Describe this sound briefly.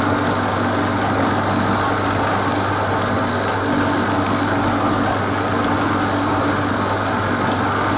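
Bowl cutter running steadily at speed, its knives spinning through beef and bacon in the turning bowl and chopping them into a smooth meat batter for Leberkäse.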